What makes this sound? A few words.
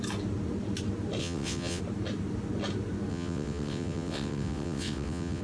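peeling vegetable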